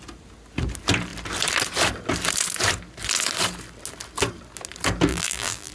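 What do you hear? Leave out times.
Hands squishing, folding and stretching a large lump of glossy slime, giving rapid sticky crackles and pops.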